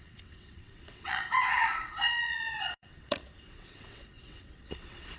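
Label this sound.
rooster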